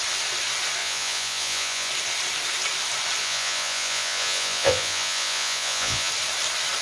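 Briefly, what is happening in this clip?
Diced meat and vegetables (potato, carrot, onion, zucchini) sizzling steadily in a wok as they are stir-fried together, with a few sharp knocks of the spatula against the pan.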